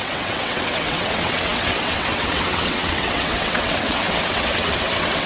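Small waterfall splashing down a rocky stream bed, a steady rushing of water.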